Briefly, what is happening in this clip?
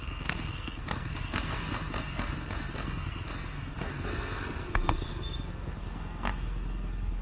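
Motocross dirt bike engine running steadily.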